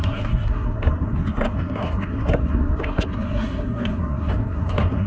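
Small waves lapping and slapping irregularly against a fishing boat's hull over wind noise, with a steady low hum throughout.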